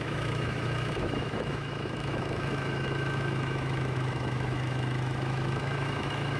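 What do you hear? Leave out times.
Polaris ATV engine running steadily as the machine rides along, a constant drone whose pitch wavers only slightly with the throttle.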